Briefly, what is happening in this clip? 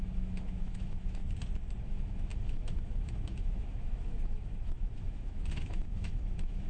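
Cabin noise inside a moving bus.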